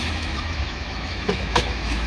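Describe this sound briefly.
Low steady rumble, like wind on the microphone, with scattered short clicks and creaks over it.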